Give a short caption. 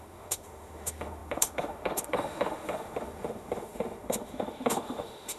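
Metal garden rake bashing and scraping dry, rough-dug soil to break up hardened clods.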